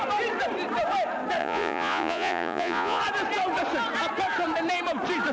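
Several people talking and calling out over one another at once, a babble of overlapping voices with no single voice standing out.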